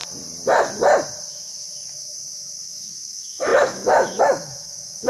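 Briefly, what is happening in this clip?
A dog barking in short bursts of two or three barks.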